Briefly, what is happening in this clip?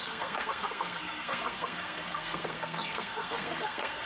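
A flock of young Dong Tao chickens clucking softly while pecking at grain.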